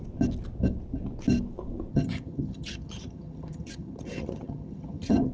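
A person eating lemon chicken and rice with her fingers: soft chewing with small scattered mouth clicks and smacks, a sharper click about a second in and another near the end.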